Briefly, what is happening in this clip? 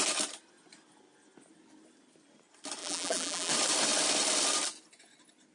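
Sewing machine stitching a seam through the fabric in two runs.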